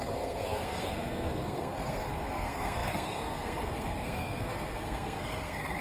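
Steady outdoor rumble of wind, with the faint rising and falling whine of small radio-controlled off-road buggies running on a dirt track.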